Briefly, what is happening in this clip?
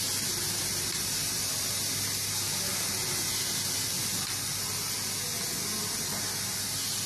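Robotic TIG welding arc hissing steadily.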